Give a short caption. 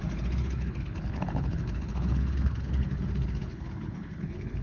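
Outboard motor of a small lake boat running steadily.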